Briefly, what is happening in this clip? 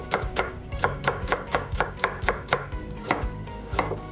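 Chef's knife chopping on a wooden cutting board.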